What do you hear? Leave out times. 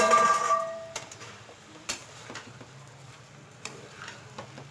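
Washed basmati rice sizzling as it is fried in butter in a non-stick pan, stirred with a steel spatula. Now and then metal utensils clink and clank against the pan.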